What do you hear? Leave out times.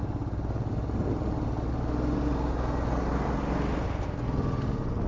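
Royal Enfield Classic 500's single-cylinder engine running steadily under way, its exhaust beat heard from the bike itself.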